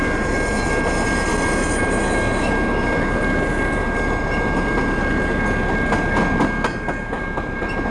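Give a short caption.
Freight train of intermodal well cars rolling past close by.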